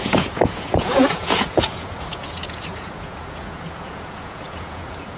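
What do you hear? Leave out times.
Water dripping and trickling from a black plastic spring-water hose, mixed with small scattered knocks and scrapes as the hose is handled among rocks.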